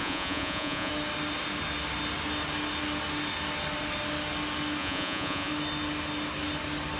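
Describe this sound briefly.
Yow Cherng four-head CNC mortising machine running, its spindles cutting mortises in curved wooden chair parts: a steady pitched tone over a loud, even hissing rush of cutting and dust extraction.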